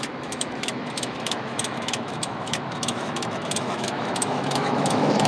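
Ratcheting tie-down strap being cranked tight on a motorcycle carrier, a run of sharp ratchet clicks a few a second. The noise of a passing vehicle swells and becomes the loudest sound near the end.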